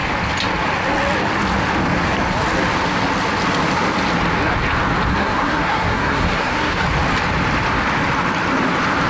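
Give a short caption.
A bunch of road racing bikes riding past close by: a steady mix of tyre, chain and wind noise with motor vehicle engines in it, and a few sharp clicks.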